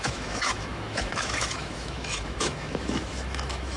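A spade digging into garden soil beside an oak tree, giving a few short, sharp chops and scrapes at uneven intervals, the clearest about a second in and again near three seconds, over a low steady hum.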